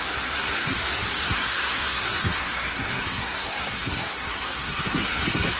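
Motorcade vehicles passing slowly on a wet, snowy road with a steady traffic hiss, while a faint siren wails slowly down and back up. Wind buffets the microphone now and then.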